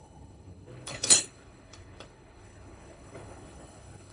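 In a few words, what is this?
kitchen utensils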